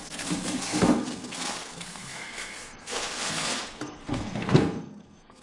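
Rummaging in an open refrigerator: continuous rustling and handling of items, with two dull thuds, one about half a second in and one about four and a half seconds in.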